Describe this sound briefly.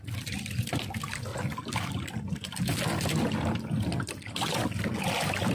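Water trickling and splashing off a wet gill net as it is hauled over the side of a boat and fish are picked out of the mesh, in irregular small splashes and drips. A low steady hum runs underneath.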